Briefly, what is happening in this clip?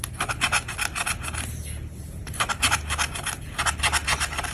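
The edge of a metal bottle opener scraping the latex coating off a scratch-off lottery ticket, in runs of quick strokes broken by a couple of short pauses.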